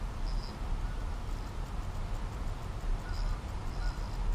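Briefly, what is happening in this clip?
Lakeside ambience: a steady low rumble of wind on the microphone, with a few short, scattered bird calls, likely including ducks on the water.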